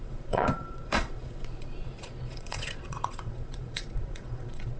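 An egg being cracked: two sharp knocks of the shell about half a second apart, then the shell crackling as it is pulled apart.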